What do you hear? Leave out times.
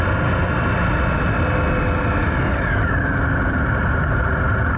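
Triumph Speed Triple 1050's three-cylinder engine running at a steady cruise, with wind rushing over the microphone.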